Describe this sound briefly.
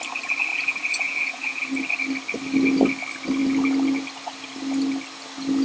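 Wet chewing and sucking of juicy lansones fruit.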